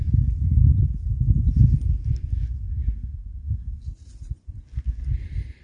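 Low, uneven rumbling noise on the microphone, with no clear events in it.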